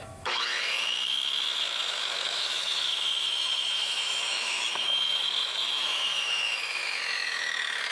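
Black & Decker electric miter saw switched on about half a second in, its motor whine rising quickly to speed, then the blade cutting through a 2x4. Near the end the whine falls as the motor winds down.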